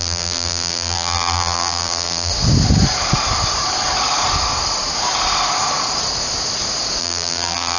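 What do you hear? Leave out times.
Steady high-pitched chorus of crickets and other insects.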